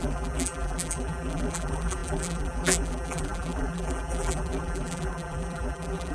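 Computer keyboard typing: irregular keystrokes in short runs of a few clicks, over a steady background hiss and faint hum.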